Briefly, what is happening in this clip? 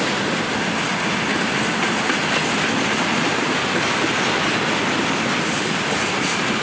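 Freight train of gondola wagons and tank cars passing close by: a steady, loud noise of steel wheels running on the rails.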